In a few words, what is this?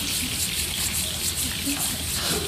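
hand rubbing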